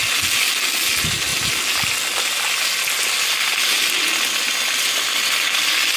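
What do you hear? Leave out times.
Food frying in a pan, a steady sizzle with scattered small pops.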